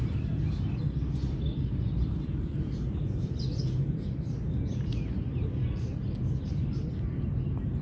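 Outdoor park ambience: a steady low rumble with faint, scattered bird chirps.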